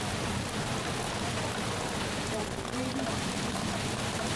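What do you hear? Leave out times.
Rain falling steadily, with the patter of many small drops landing close by.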